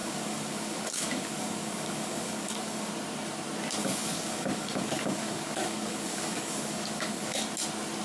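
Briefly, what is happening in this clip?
Sharp, irregular clicks and taps of small hand tools and screws or parts being handled while assembling an RC model truck's suspension, over a faint steady hum.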